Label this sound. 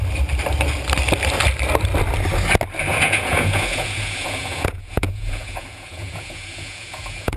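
water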